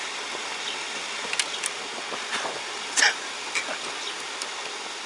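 A thin metal poker clicking and scraping in the firebox door of a small coal-fired model locomotive as the coal fire is stoked, about half a dozen sharp clicks, the loudest and longest a little past halfway, over a steady hiss.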